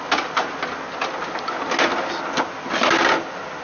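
Scattered light mechanical clicks and clacks, the sharpest about two seconds in, followed by a short clatter of several quick clicks near the end.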